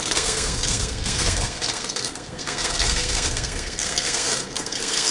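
Dry short macaroni being poured from a bag into a pan, rattling and clinking in a run of pulses roughly a second apart.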